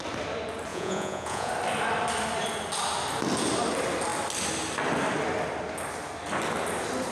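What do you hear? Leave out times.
Table tennis ball clicking off bats and the table during play, with voices talking in the background.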